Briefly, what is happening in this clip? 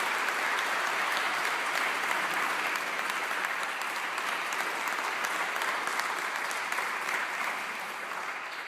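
Audience applauding.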